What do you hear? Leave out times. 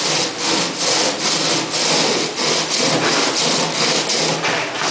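Paint roller spreading epoxy over a plywood sheet in quick back-and-forth strokes.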